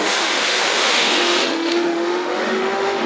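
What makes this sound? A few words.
drag car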